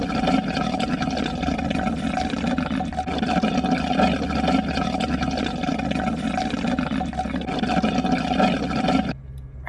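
Loud slurping and gurgling of a drink sucked up through a plastic straw, going on steadily for about ten seconds and cutting off suddenly.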